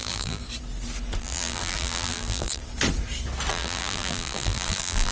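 Rustling and handling of objects while tidying, with a sharp click or knock a little under two and a half seconds in and a louder rustle about four and a half seconds in.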